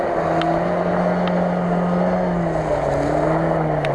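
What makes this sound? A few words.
car engine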